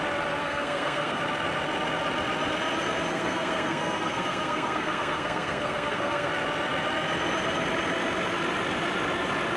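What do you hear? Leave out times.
Traxxas Summit RC truck's electric motor and drivetrain whining as it drives along a gravel track. The pitch rises and falls gently with speed, over a steady rush of tyres on dirt.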